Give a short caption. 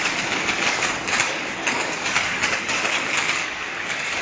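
Fireworks and firecrackers going off in a dense, rapid string of sharp pops and crackles.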